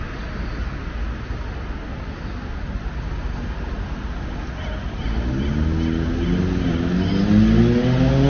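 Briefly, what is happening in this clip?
City street traffic: a steady rumble of passing cars.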